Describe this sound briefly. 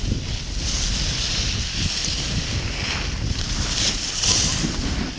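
Wind buffeting the microphone: a steady low rumble with a hiss on top that swells a few times.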